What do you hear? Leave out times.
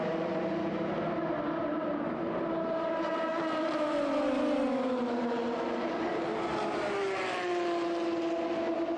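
Endurance racing car engines at speed, their pitch climbing and falling with throttle and gear changes, with more than one engine heard at once.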